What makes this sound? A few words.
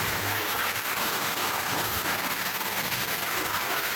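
ambience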